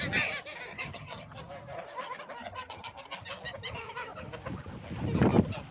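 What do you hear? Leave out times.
Mixed flock of hens and ducks calling continually while feeding on fresh greens: clucks and honking calls overlapping, with many short pecking clicks. A few low rumbling bursts come through.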